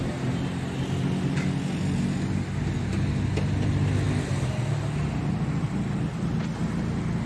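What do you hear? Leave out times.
Road traffic on a rain-wet street: a steady low engine hum from passing vehicles over the hiss of tyres on wet asphalt.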